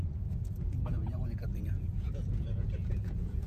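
Steady low rumble of a moving car's engine and road noise heard inside the cabin, with passengers' voices talking quietly through the middle of it.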